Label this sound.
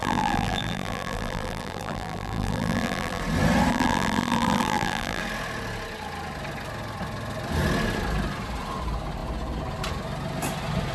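truck engine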